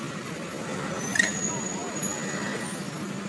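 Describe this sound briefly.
Steady low background rumble, like a distant idling engine, with a few short sharp high clicks or chirps.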